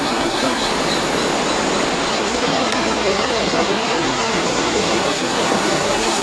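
Steady outdoor ambience: a soft, even hiss of wind and rustle, with no distinct events.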